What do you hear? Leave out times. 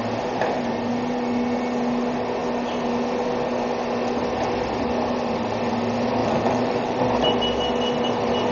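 Heavy hydraulic foundation rig's engine and hydraulics running with a steady, even hum, with a few faint knocks from the working tool.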